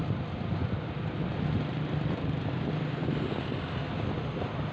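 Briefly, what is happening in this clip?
Road noise from riding along a busy street in an open vehicle: a steady engine hum with wind rushing over the microphone and surrounding traffic.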